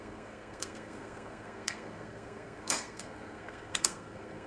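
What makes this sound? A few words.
bicycle parts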